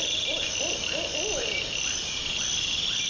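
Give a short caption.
Crickets or other night insects chirping steadily.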